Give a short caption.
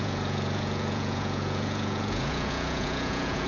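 The 1979 Toro 826 snowblower's 8 hp Briggs & Stratton single-cylinder engine running steadily.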